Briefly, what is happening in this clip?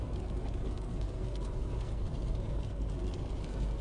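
Car driving on a road, heard from inside the cabin through a windscreen-mounted dash cam: a steady low rumble of engine and tyre noise.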